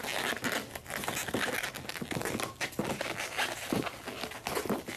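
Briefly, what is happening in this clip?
Inflated latex 260 modelling balloons rubbing against each other and against fingers while their knotted ends are tied together: a steady crinkly crackle and rubbing, broken by many short clicks.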